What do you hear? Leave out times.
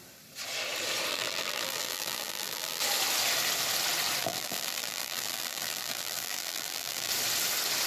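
Bay leaf, dry red chilli, green chilli and ginger sizzling in hot desi ghee in a steel kadai.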